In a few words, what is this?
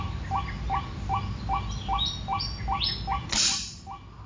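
waterhen, gunshot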